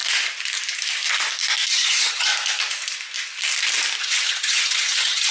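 Paper and thin plastic crinkling and rustling as a folded instruction leaflet and a clear plastic packet are handled and unfolded, in a dense run of small crackles.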